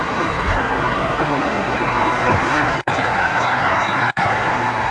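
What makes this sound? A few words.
ambient noise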